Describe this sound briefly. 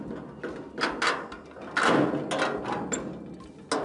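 Large metal gate being pushed and worked by hand, giving a series of about half a dozen clanks and rattles.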